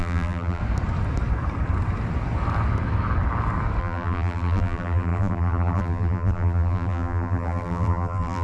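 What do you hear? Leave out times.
Steady low rumble of wind buffeting the microphone, with a fainter steady hum behind it and a few light ticks.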